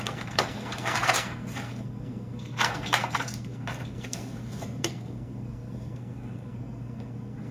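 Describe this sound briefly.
Hard plastic discs of a turntable organizer knocking and clattering against each other and the table, with plastic-bag rustling, in scattered bursts as the pieces are unwrapped and handled. A steady low hum sits underneath.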